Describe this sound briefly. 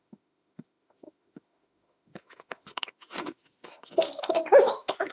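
Scratching, rustling and tapping noises as a kitten moves about right next to the camera on fabric-covered cat furniture. A few scattered clicks come first.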